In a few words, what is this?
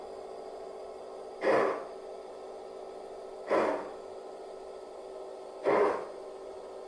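model locomotive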